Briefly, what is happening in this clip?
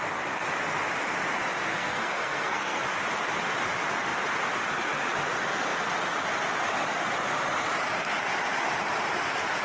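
Muddy floodwater rushing along a rain-swollen creek, a steady, dense rush of water that grows slowly louder.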